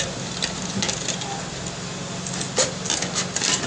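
Large scissors snipping through pieces of a DVD: a few short, sharp clicks as the blades cut the thin plastic, most of them in the second half.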